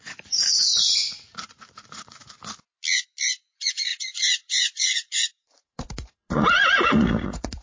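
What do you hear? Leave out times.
A string of different animal calls cut one after another.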